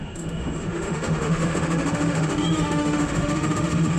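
Singer sewing machine running and stitching through folded cotton, a fast even run of needle-and-feed ticks over a steady hum, picking up speed over the first couple of seconds. With the needle now fitted the right way round, it stitches evenly and the thread holds.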